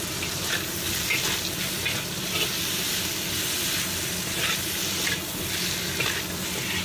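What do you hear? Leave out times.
Stir-frying shrimp, squid and siomay in an oiled wok: a steady sizzle of hot oil.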